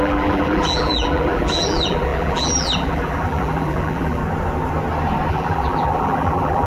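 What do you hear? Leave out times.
A bird giving short, high, falling calls.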